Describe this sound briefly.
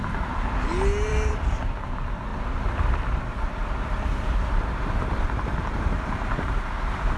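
Steady road and engine noise heard inside the cabin of a car moving at highway speed, an unbroken low rumble.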